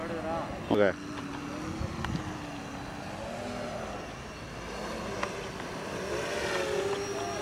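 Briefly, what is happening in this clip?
Homemade quadcopter in a toy helicopter body flying, its four small propellers and motors giving a whirring hum whose pitch rises and falls as the throttle changes.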